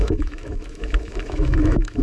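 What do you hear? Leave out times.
Muffled underwater noise picked up by a camera in its waterproof housing: water gurgling and sloshing with a low rumble and many irregular knocks as the diver moves.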